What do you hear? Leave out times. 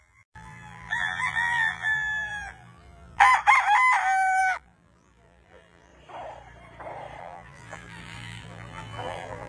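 Gamecocks crowing again and again, one call after another through the whole stretch, some overlapping.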